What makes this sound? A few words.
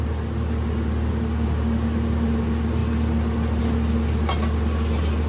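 welding hammer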